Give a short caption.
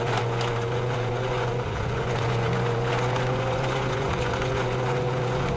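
A pack of micro sprint cars racing, their motorcycle engines revving up and down together as they circle the dirt oval.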